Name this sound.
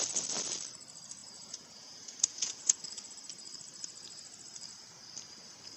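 raccoon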